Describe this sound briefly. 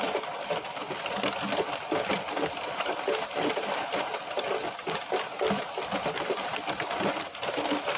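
Heavy rain falling steadily, a dense pattering of countless drops.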